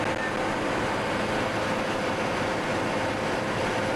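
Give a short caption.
Ashok Leyland coach's engine and road noise, heard from the driver's cabin at speed, running steadily.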